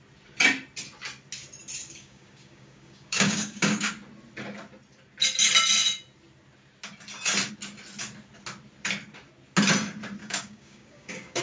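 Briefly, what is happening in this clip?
Dishes and cutlery clattering as plates, pots and utensils are picked up and set down on a table: a string of separate knocks and clinks.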